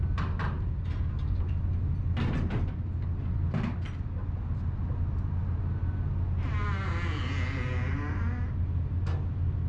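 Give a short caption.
Rear swing doors of a dry van semi-trailer being swung shut and latched: scattered metal clanks and knocks.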